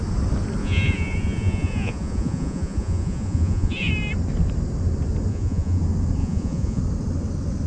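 A cat meowing twice as it is stroked: a long meow about half a second in that drops in pitch at its end, and a short meow a few seconds later, over a steady low rumble.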